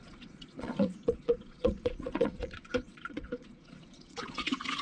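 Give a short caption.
Dishes being washed by hand at a kitchen sink.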